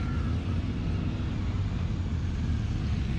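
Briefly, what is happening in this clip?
A string of motorcycles, sport bikes and large touring cruisers, riding slowly past one after another, their engines running in a continuous rumble that rises and falls in pitch as each bike goes by.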